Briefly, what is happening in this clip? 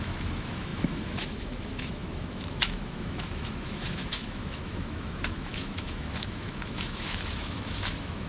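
Dry sticks and leaf litter rustling and crackling as firewood is gathered by hand and trampled underfoot.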